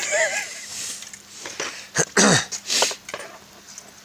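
Short snatches of voices, and one loud throat-clearing about two and a half seconds in.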